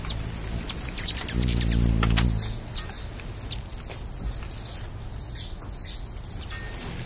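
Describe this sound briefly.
Nature ambience.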